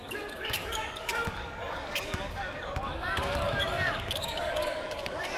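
A basketball bouncing and thudding on a hardwood gym floor during play, a series of irregular sharp impacts, with shouting voices in the echoing gym.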